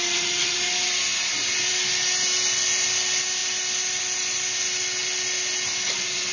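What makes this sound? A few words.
rotary tool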